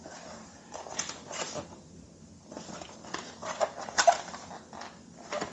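A cardboard box being handled and turned over in the hands, with faint irregular scrapes and taps of fingers on the cardboard and a few sharper clicks about three and a half seconds in.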